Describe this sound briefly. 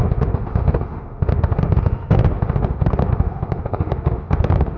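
Aerial firework shells bursting in a rapid barrage of overlapping bangs and crackles over a deep rumble.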